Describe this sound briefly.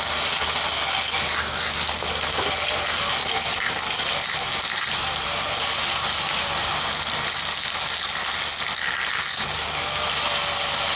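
Jets of water spraying and splashing onto a 120 mm computer fan coated for an IP55 water test, a steady hiss of spray.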